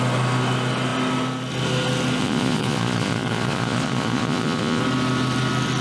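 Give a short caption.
Zero-turn riding lawn mower running steadily while cutting grass, a constant engine hum under the hiss of the blades.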